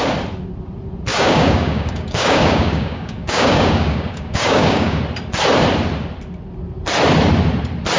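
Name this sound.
rifle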